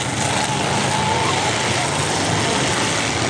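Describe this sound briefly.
Engines of several full-size demolition derby cars running and revving together in a steady, dense din, with a few engine notes rising and falling in pitch.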